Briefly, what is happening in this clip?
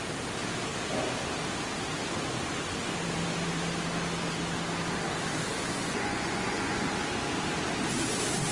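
Large dual-head CO2 laser cutting machine running a fabric cutting job: a steady rushing noise.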